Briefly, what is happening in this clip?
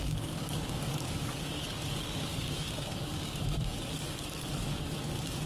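A Dacia Duster 1.3 TCe 4x4 driving at speed: a steady rumble of road and tyre noise with low engine hum.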